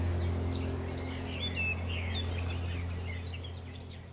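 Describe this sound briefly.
Birds chirping over a low steady hum.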